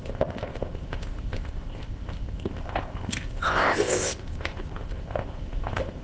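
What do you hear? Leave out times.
Close-miked chewing and biting of a baked cheese-filled pastry: wet mouth sounds with constant small crackles, and a few louder crunches.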